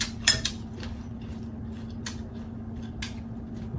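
Chewing of crunchy pounded apple salad close to the microphone: a few sharp crunches in quick succession about half a second in, then single crunches about a second apart, over a steady low hum.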